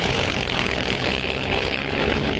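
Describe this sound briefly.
Several sport quad bikes racing on a dirt speedway track, their engines running hard. The engine notes rise and fall, overlapping, as the pack passes through the bend.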